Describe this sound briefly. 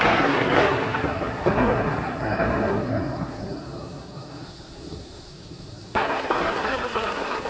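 Thunder rolling over steady rain.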